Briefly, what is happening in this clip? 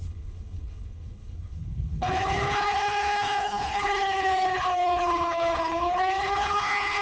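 A steady low rumble.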